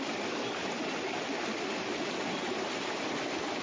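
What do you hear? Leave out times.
Shallow rocky stream running steadily, with a few splashes of a person wading and working their hands through the water.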